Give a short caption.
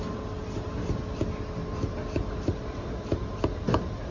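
Chinese cleaver slicing bitter gourd on a thick cutting board: quick runs of crisp knocks as the blade chops through the gourd and strikes the board, with short pauses between runs.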